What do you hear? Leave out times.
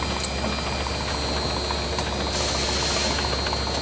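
Filler-capper machinery running with a steady low hum and a few steady whining tones.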